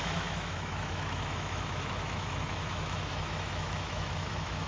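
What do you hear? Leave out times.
Diesel engine of a Greyhound motor coach idling with a steady low hum.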